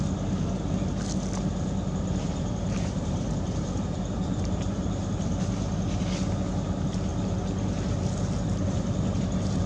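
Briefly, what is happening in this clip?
A steady, unbroken low motor hum, with a few brief faint high-pitched sounds over it.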